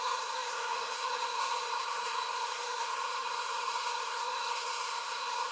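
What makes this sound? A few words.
wood lathe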